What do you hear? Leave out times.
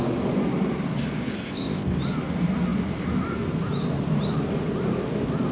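Japanese tit singing: short phrases of two-note chirps alternating high and low, repeated several times. A steady low background rumble runs underneath.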